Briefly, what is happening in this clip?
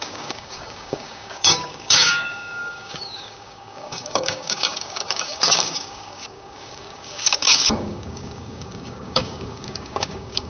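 Scattered knocks and clicks.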